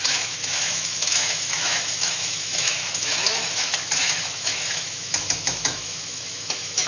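Porcini mushrooms sizzling in a frying pan in oil and a splash of water while a utensil stirs them, scraping against the pan, with a few sharp taps in the last couple of seconds.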